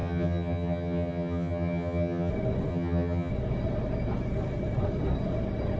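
Interior sound of the 1942 Trondheim Sporvei tram no. 6 running along the rails: a steady rumble from the wheels and running gear with a steady whine above it.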